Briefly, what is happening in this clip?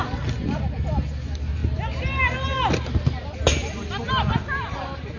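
Indistinct, high-pitched shouts from people at a rugby match, heard from across the field.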